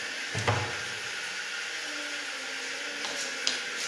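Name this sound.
cabinet door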